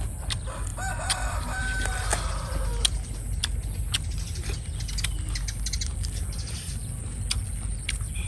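A rooster crowing once, about half a second in, a call of roughly a second and a half that falls at the end, with scattered sharp clicks and taps throughout.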